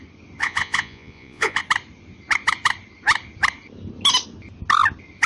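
Watercock and common moorhen calling in duet, played as a bird-lure recording. The calls come as quick clusters of two to four sharp, clucking notes about once a second, a few ending in a falling squeal, over a faint steady high tone.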